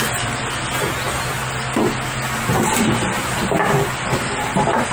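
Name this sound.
cordless drill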